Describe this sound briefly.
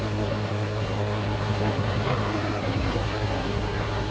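Low, steady engine hum of a large diesel vehicle with surrounding road noise.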